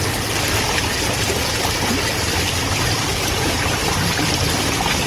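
Small stream flowing steadily, a continuous rush and trickle of water.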